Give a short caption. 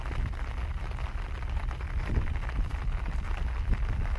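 Wind buffeting the microphone: a steady, fluttering low rumble with small gusts, over an even hiss.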